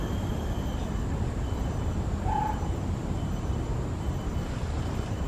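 Outdoor ambience: a steady low rumble with insects holding faint, high, steady tones, the lower of which stops about half a second in. A single short call is heard a little before halfway.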